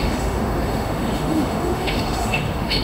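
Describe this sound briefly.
Small songbirds chirping in short, high notes.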